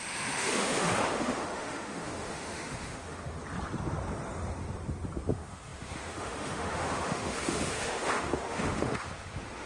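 Small Gulf of Mexico waves washing in around the microphone in shallow surf, swelling twice, with a steady low wind rumble on the microphone. A brief sharp tap about halfway through.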